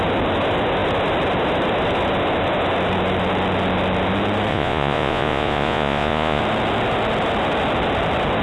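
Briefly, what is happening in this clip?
Model aeroplane in flight heard from its onboard camera.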